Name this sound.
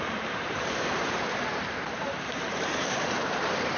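sea waves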